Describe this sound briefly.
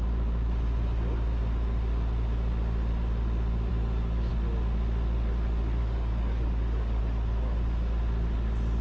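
Single-engine light aircraft's piston engine and propeller running steadily, a constant drone heard inside the cabin.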